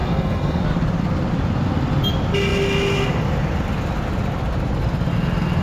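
Steady low rush of wind and engine noise from a moving motorcycle in city traffic. About two and a half seconds in, a vehicle horn honks once, for under a second.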